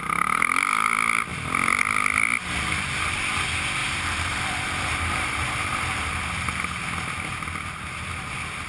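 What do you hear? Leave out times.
Motocross dirt bike engine heard from the rider's helmet camera, revving up and dropping back as the throttle opens and closes, with rushing wind noise.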